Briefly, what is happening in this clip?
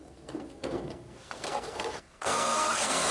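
Scattered handling knocks and rustles.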